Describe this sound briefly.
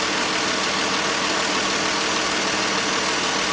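2012 Dodge Durango's 3.6-litre Pentastar V6 idling steadily, heard close up in the engine bay. It is running with a cylinder-3 misfire (P0303) that the mechanic puts down to a compression difference in that cylinder.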